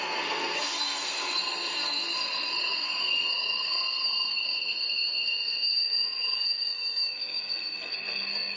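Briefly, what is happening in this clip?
Empty coal train rolling past behind a pair of GE diesel locomotives, its wheels squealing in several steady high tones over the rumble of the cars.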